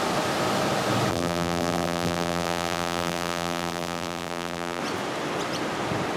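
Steady rushing hiss of outdoor ambience, with a few faint, short high chirps in the second half.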